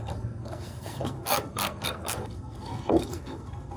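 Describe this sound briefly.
Hand-tool work on a seat: scattered sharp clicks and rubbing.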